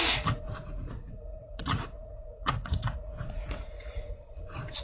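Scattered clicking from a computer mouse and keyboard, about half a dozen separate clicks, over a faint steady hum. A short rush of noise comes right at the start.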